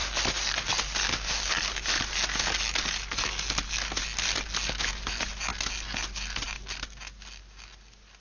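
Footsteps and load-creak of several people walking with shoulder poles: quick, crisp clicks and rustles, several a second, fading out near the end as they move away.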